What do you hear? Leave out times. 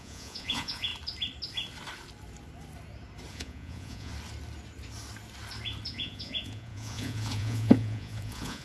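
Hands squeezing and mixing a grated-coconut mallum in a clay pot, a soft rustling and crunching.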